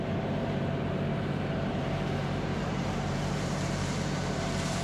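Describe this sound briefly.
Diesel tractor engine running steadily.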